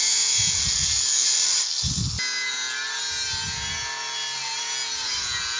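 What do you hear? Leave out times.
Electric angle grinder with an abrasive disc grinding into cast iron, V-ing out a crack to prepare it for brazing.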